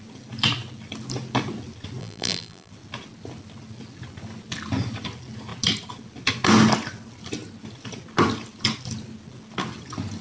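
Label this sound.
chewing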